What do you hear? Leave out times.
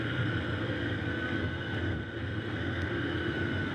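A car driving along a street: steady road, tyre and wind noise with the engine running underneath.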